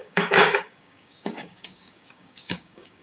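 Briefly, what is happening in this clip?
Handling noise.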